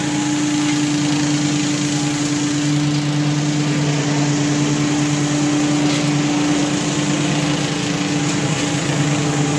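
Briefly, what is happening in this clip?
Honda 270cc (8.5 hp) engine on a walk-behind lawn mower running steadily while mowing grass.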